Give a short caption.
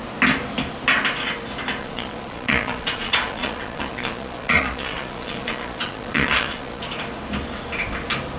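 Irregular light metallic clicks and taps from a small wrench and gas burner parts as a propane (LP) burner orifice is fitted and snugged up on a gas range cooktop, with a few sharper knocks among them.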